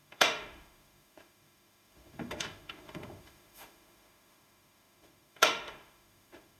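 Magnetic latch tongue of an interior door slapping against the strike in the jamb as the door is shut: a sharp, loud clack, twice, about five seconds apart. Between the two is a softer clatter of latch and handle as the door is opened. This slap is the unwanted loud knock of the magnetic latch.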